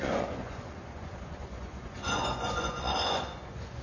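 A light clink of hard objects with a brief ringing, a little over two seconds in, over low room noise.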